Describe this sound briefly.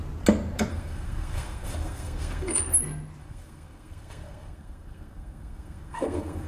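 Sharp knocks and clicks from the freight elevator's landing doors and call-button panel.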